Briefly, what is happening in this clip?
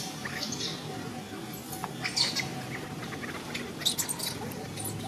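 Newborn baby macaque giving several short, high-pitched squeals in distress.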